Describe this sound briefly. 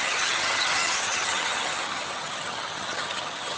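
Several 1/10-scale electric 4WD RC buggies racing.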